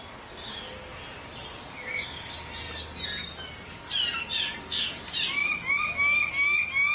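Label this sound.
birds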